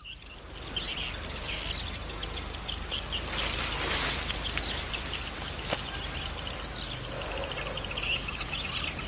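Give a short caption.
Insects droning on one steady very high pitch, with birds chirping and a falling trilling call over it.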